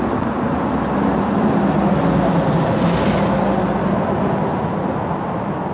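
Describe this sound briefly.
A car passing on the street.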